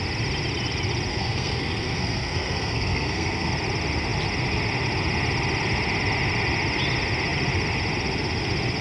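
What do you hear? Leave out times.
Steady open-air bush ambience.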